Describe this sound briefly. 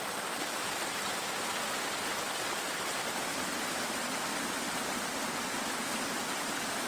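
Fast mountain river rushing and splashing over rocks and small falls: a loud, steady rush, more hiss than deep rumble.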